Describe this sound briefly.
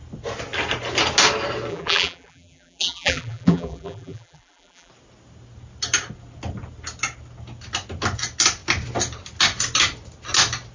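Scattered light clicks, clinks and knocks of small metal hardware being handled and fitted to the scooter's rear motor axle: washers, nuts and a hex key.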